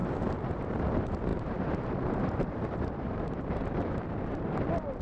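Strong wind buffeting the microphone: a loud, gusting rumble, with faint scattered ticks over it.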